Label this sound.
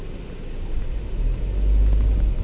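car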